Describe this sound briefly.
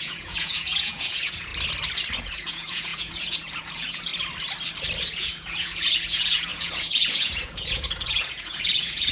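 A flock of budgerigars chirping, many birds calling at once in a dense, continuous chatter of short high chirps.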